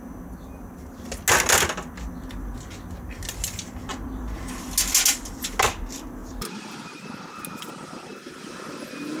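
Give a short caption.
Handling noise from a wooden plank and tools on a workbench: a series of sharp knocks and clatters as the board is set down and moved, and a tape measure is laid along it.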